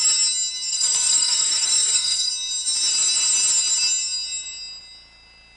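Altar bells rung at the elevation of the host during the consecration: three long shaken peals of bright, high ringing, the last dying away about four and a half seconds in.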